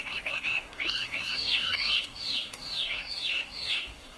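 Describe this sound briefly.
Forest birds calling.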